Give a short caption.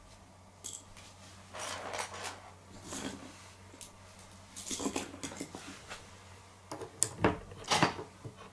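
K'nex plastic rods and connectors clicking and rattling as they are handled and snapped together, in an irregular scatter of small clicks.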